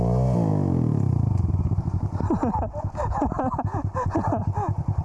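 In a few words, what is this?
dirt bike engine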